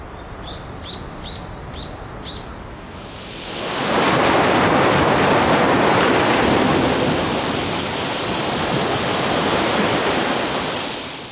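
Ocean surf: a wave rushes in, swelling about three and a half seconds in, then washes back and fades away near the end. A few short high chirps come before it.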